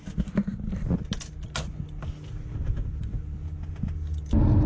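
Diesel van engine idling, heard from inside the cab, with the keys hanging from the ignition jangling and clicking. About four and a half seconds in it cuts to the much louder engine and road noise of the van driving on the motorway.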